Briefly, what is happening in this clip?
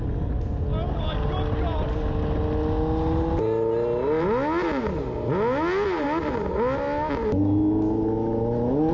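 Suzuki GSX-R600 inline-four motorcycle engine powering a kart.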